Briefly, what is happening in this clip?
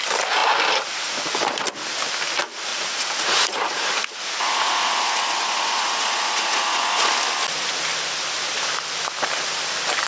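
Steady rushing water noise.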